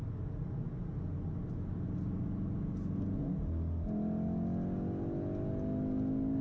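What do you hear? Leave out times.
Volkswagen Golf accelerating hard from inside the cabin: the engine climbs in pitch through the gears.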